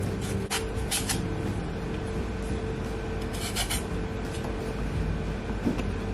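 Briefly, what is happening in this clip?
Chef's knife shaving the skin off a raw potato held in the hand: faint, irregular scraping cuts, a few in quick succession at a time, over a faint steady hum.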